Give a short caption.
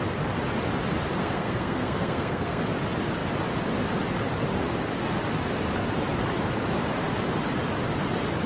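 Waterfall rushing.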